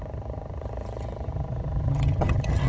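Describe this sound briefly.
Steady hum of a car's engine idling, heard inside the cabin.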